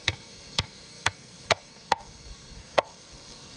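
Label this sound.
wood chopping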